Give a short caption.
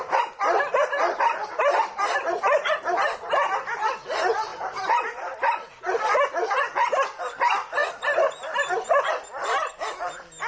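Several dogs barking and yelping in a dense, near-constant din, with a few brief lulls.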